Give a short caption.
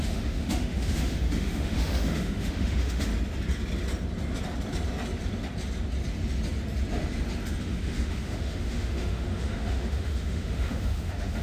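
Freight train cars, mostly covered hoppers, rolling past: a steady heavy rumble of steel wheels on the rails, with the clickety-clack of the wheel trucks crossing rail joints.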